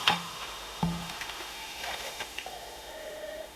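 Cola poured from a bottle into a glass, with soft fizzing, a few small clicks and short low hums, then sipped from the glass near the end.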